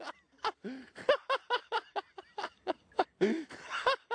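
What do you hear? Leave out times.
Ducks quacking.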